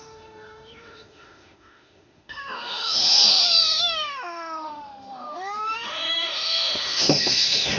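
Domestic cat yowling: a faint drawn-out wail, then two long, loud yowls that waver and fall in pitch, starting about two and a half and five and a half seconds in. A few sharp clicks follow near the end.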